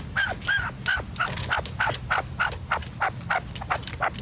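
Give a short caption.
Red-legged partridges calling.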